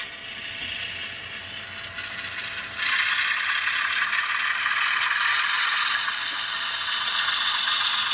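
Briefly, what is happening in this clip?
HO-scale Alco C425 model diesel locomotive running on the layout, its motor and gear drive whirring steadily.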